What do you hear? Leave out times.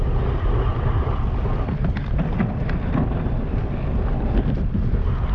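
Wind buffeting a GoPro's microphone on a cyclocross bike at race speed: a loud, steady low rumble, broken by frequent sharp clicks and knocks as the bike rattles over rough ground.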